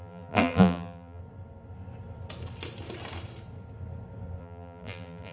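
A traditional bow with fur string silencers shot from full draw: a sharp crack as the string is released, and a quarter second later the thud of the arrow hitting the target. About two and a half seconds in there is a rustle, then two light clicks, as another arrow is drawn from the back quiver and handled.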